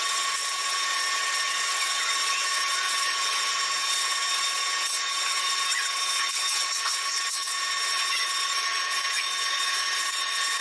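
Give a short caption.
Metalworking power machine running steadily, a constant high whine over a dense hiss.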